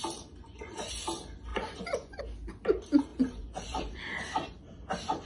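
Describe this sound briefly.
Laughter: short breathy, hissing bursts of it.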